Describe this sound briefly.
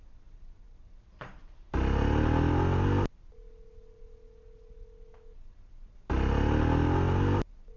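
Phone ringback tone heard through the handset.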